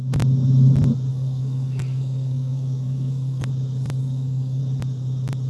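A steady low hum, with sharp clicks scattered through it.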